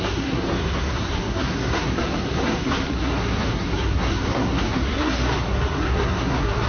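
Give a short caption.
New York City subway train running past close alongside the elevated platform, its wheels clattering over the rails of the steel structure.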